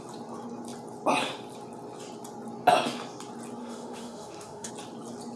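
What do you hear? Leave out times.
People eating fried chicken by hand: scattered wet mouth smacks, clicks and chewing.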